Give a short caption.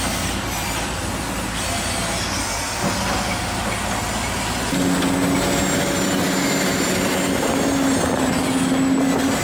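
Huina 1594 remote-control excavator working in dirt.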